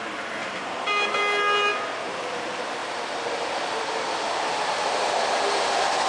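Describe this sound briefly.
A BART train pulling into the station.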